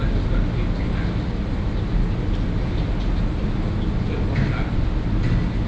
Late at night, traffic sound, Binaural recordings, Sony PCM D100+ Soundman OKM II
Hsinchu City, Taiwan, 21 September